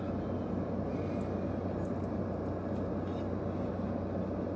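Steady low hum and rush of a vehicle running, heard from inside its cabin, with a faint tick or two.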